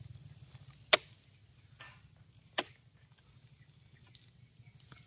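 A long-handled metal harvesting tool striking into a freshly cut oil palm fruit bunch twice, sharp chopping blows about a second and a half apart, with a few faint knocks between.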